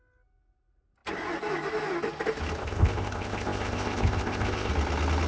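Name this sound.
truck engine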